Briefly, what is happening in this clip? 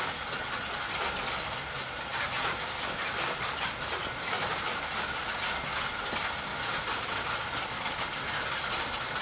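Open trackless resort tram rattling and clattering steadily as it rolls along a paved stone path, with a low engine rumble underneath.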